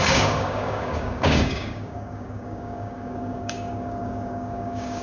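Kitchen oven being loaded: a sharp clatter as the door is opened and the baking tray goes in, then the oven door shut with a bang about one and a half seconds in, ringing briefly. A small click near the end and a faint steady hum underneath.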